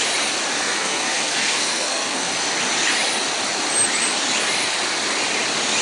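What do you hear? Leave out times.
Steady outdoor ambient noise, an even hiss, with a few faint short chirps.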